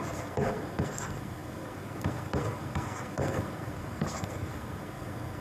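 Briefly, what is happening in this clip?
Pen writing, faint: about a dozen sharp, irregularly spaced taps with short scratchy strokes between them as symbols are written.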